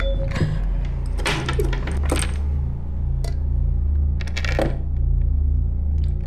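Small metallic clinks and handling noises from a stainless-steel water bottle, with a sharp clink about one and a half seconds in and a few short rustling bursts, over a steady low hum.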